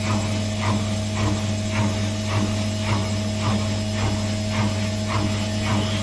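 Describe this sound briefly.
Old Indesit front-loading washing machine running.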